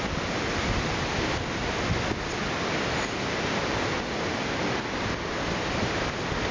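Steady rushing hiss of tropical-storm wind and rain sweeping through palm trees.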